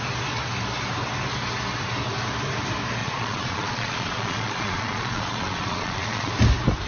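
A steady, loud rushing noise with a low hum under it, and a few knocks about six seconds in; it cuts off suddenly near the end.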